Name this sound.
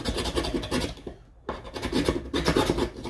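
subwoofer cone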